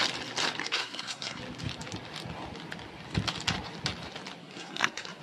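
Plastic courier mailer bag rustling and crinkling as it is handled, with irregular small crackles and taps.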